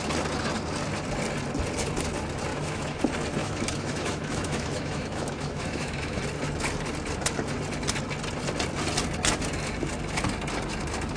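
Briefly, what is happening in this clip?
Plastic mahjong tiles clicking and clacking as they are picked up and set in a row, with many sharp clicks scattered throughout. Under them runs a steady mechanical hum.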